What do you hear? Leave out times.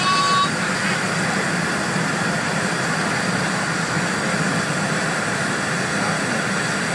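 Steady running noise inside the cabin of an E4 series double-decker Shinkansen travelling at speed.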